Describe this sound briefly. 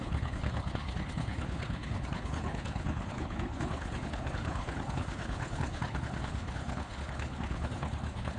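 John Deere Model A tractor's two-cylinder engine running at a steady speed while the tractor is driven, with an even, rapid exhaust beat.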